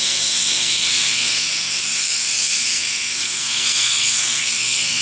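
Compressed air hissing steadily out of a Rolair JC10 air compressor after the motor has stopped. It is a leak that the owner traces to the brand-new solenoid unloader valve, which is not sealing.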